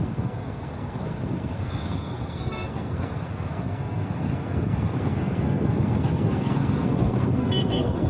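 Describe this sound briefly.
Busy city-street traffic heard from a moving motorbike: a steady mix of engines and road noise, with several short vehicle-horn toots.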